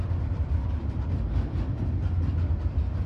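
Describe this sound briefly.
Diesel freight train hauling loaded log wagons over a highway bridge: a steady heavy low rumble of wagons rolling over the bridge.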